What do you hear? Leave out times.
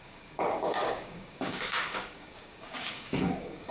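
Metal spoon clinking and scraping against containers as cocoa powder is scooped into a plastic measuring cup: a faint knock.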